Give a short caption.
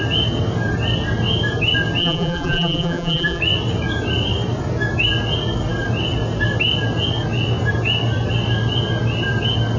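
Night chorus of many coquí frogs, their short two-note calls repeating and overlapping without pause. A steady low hum runs underneath.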